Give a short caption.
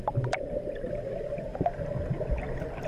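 Underwater sound of scuba divers' exhaled air bubbles rising past the microphone.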